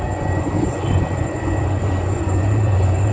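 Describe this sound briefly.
Commercial bakery dough mixer running, its arm kneading a large batch of bread dough: a steady mechanical hum and rumble with a few scattered knocks.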